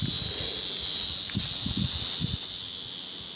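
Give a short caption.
Steady high-pitched chorus of insects chirping in a grassy field at dusk.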